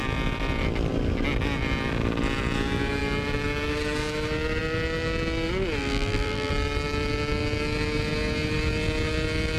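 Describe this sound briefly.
Yamaha RX-King's 135 cc two-stroke single-cylinder engine under hard acceleration, heard from the rider's seat.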